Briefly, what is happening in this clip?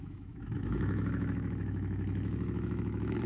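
A lifted Chevy Silverado Z71 pickup's engine revving up and down under load as the truck climbs out of a creek bed on Interco Bogger mud tires, the revs surging and dropping again and again, with two short lulls.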